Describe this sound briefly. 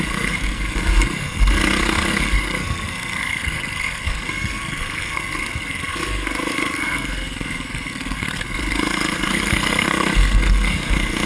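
KTM dirt bike engine, heard from on board, revving up and down as it is ridden over a rough trail, with rattling and knocks from the bumps.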